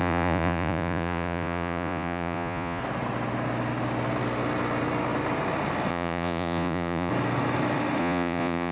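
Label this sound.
belt sander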